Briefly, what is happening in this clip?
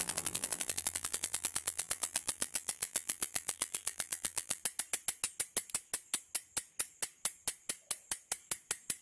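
Novatec D742SB rear freehub ratcheting as the wheel coasts.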